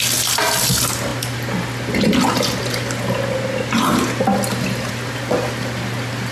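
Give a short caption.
Kitchen faucet running into a stainless steel sink, with water pouring off a pan of rinsed chicken.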